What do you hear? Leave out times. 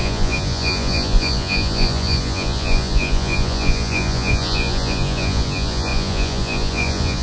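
Crickets chirping in a steady pulsing rhythm over a constant hiss.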